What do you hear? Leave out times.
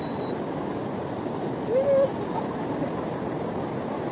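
Steady rush of shallow, foaming water flowing and breaking around the wader's legs.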